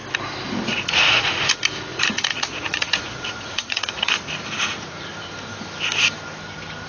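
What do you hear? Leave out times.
Irregular sharp clicks and knocks of a circuit board, tools and a multimeter being handled on a workbench.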